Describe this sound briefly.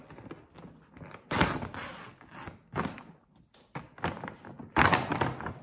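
A cat scratching and pawing at a bag of cat food.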